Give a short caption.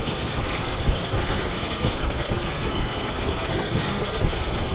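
Heavy rain pouring down in a storm: a steady, even hiss of downpour.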